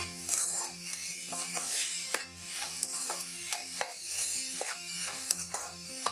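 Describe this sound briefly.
Sliced onions and chillies sizzling in hot oil in an aluminium kadai, stirred with a steel spoon that scrapes and clicks against the pan again and again.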